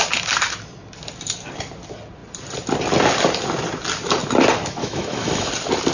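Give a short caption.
Jewelry and packing being handled.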